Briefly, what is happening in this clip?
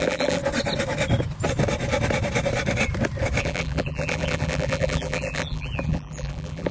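Small hand saw cutting through a green bamboo pole with repeated back-and-forth strokes.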